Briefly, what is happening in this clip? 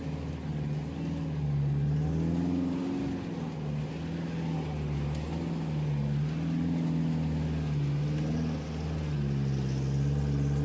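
Off-road 4x4's engine running.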